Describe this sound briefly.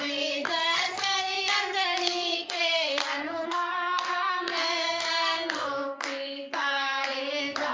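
A group of women singing a devotional Hindu bhajan together, clapping their hands in a steady beat.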